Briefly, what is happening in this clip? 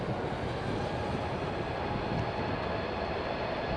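Boeing 747 freighter's jet engines passing low overhead on final approach.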